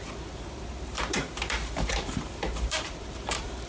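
A cat scuffling on a cat tree while it chases its tail, its claws scratching and catching on the sisal-rope post and fabric platform. It makes a faint, irregular run of about eight short scratchy clicks, starting about a second in and stopping near the end.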